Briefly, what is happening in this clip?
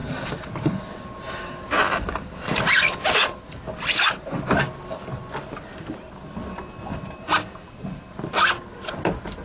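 Irregular knocks, clicks and rubbing of handling on a small fishing boat.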